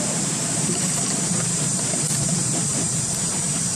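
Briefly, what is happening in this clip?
Steady high-pitched hiss of outdoor ambience, with a faint low hum beneath it and a few faint ticks.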